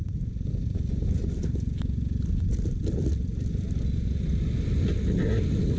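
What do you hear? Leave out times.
LDV T60 MAX ute working its way over loose dirt, heard close to the front wheel as a heavy low rumble of engine and tyres scrabbling in the dirt and throwing up dust.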